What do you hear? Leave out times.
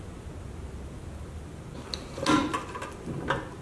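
Small metal parts of a 1960 Tonka pressed-steel toy truck clicking and clinking as a wheel and its hubcap are worked off the axle by hand.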